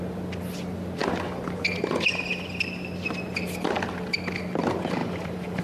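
Tennis rally on a hard court: several sharp knocks of racket strikes and ball bounces, with shoes squeaking on the court in the middle, over a low steady hum.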